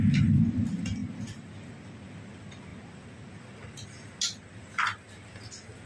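Light clinks of dishes during a meal: two short clinks about four and five seconds in. Before them a low muffled rumble fades away over the first second and a half.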